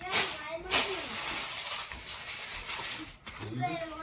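A paper passport being handled and its pages flipped: a soft rustling with one sharp tap about a second in. A faint voice sounds underneath now and then.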